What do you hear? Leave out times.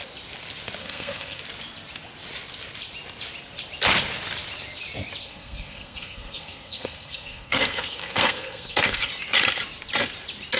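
Weeds being pulled up by hand from the soil, with scattered rustling and tearing of stems and roots.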